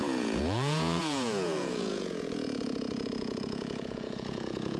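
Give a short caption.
Single-cylinder two-stroke dirt bike engine, a KTM 300 XC-W TPI, ridden on a steep trail. It is revved up and down in quick throttle bursts, in several clusters, with lower, steadier running in between.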